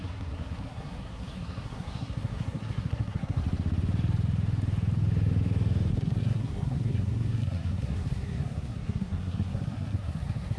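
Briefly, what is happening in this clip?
Road traffic passing close by.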